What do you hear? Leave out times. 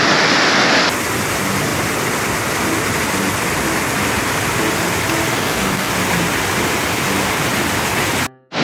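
Steady rush of a small waterfall fed by a narrow mountain stream.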